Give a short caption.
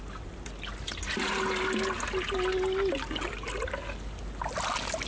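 A pot is dipped into a pond and filled, with sloshing and gurgling water.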